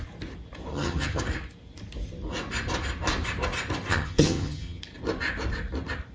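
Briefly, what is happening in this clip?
A coin scraping the coating off a scratch-card lottery ticket.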